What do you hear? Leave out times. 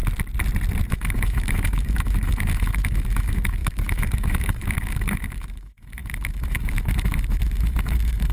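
Road bike ridden over cobblestones, heard through a camera mounted on the bike: a loud, continuous rattle and rumble from the jarring on the stones, with wind on the microphone.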